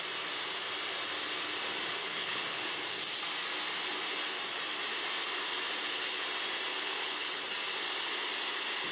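Steady loud hiss of radio static from a handheld ghost-hunting radio device.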